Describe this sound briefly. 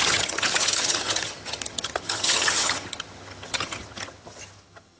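Packaging rustling and crinkling as it is handled by hand.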